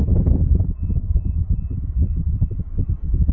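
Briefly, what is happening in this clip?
Steady low rumble of wind buffeting the microphone, mixed with road noise from a car driving along.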